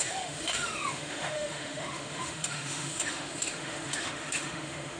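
A spatula clinking and scraping in an aluminium kadhai as watery egg curry is stirred, with sharp irregular clicks over a steady sizzle from the hot pan.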